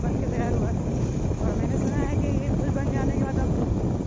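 Wind rushing over the microphone of a TVS Apache motorcycle riding at speed, with engine and road noise beneath. It stays steady and loud throughout.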